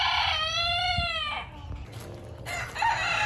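Rooster crowing twice, each crow about two seconds long, the second starting about two and a half seconds in.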